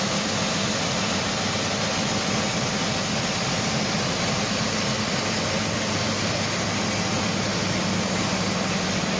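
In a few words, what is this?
steam locomotive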